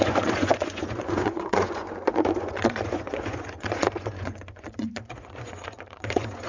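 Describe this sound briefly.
Big chunks of lava rock poured from a plastic bucket into a plastic filter tub.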